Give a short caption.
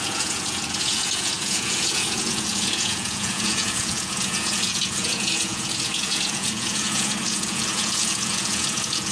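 Water jets of a bottle washing machine spraying up through the bottle nozzles inside the machine's cover: a steady hiss of spray with a low hum beneath.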